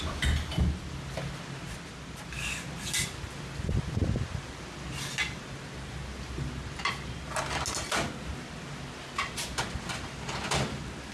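Metal clacks and clicks as an aluminium laundry pole is handled and the folding wall-mounted pole-holder arms are swung down, about a dozen sharp knocks scattered through, over a steady low hum.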